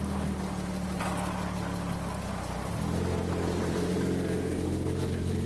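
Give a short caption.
Jaguar C-Type's 3.4-litre inline-six running at low revs while the car creeps along.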